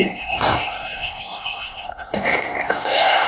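Low, broken talk, with two sharp clicks about a second apart near the start.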